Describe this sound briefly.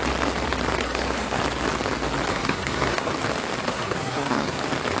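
Steady rain falling on grass and a wet paved road: an even, dense patter that keeps up without a break.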